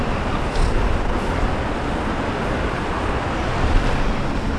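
City street traffic noise: a steady rumble of road vehicles passing.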